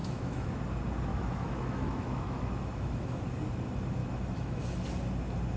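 Steady low hum with hiss, an outdoor background rumble with no clear single source, and a brief higher noise about five seconds in.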